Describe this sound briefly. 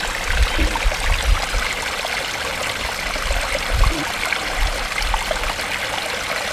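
Small rocky stream trickling and babbling over stones, a steady water sound. A few brief low rumbles come through now and then.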